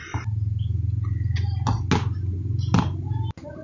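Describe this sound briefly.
Sharp wooden knocks at irregular intervals, about a dozen: a cricket bat striking a ball and the ball hitting the concrete, with faint bird chirps in between.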